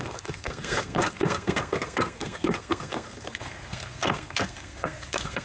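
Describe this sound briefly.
Hands handling raw whole chickens on wooden chopping blocks and a metal tray.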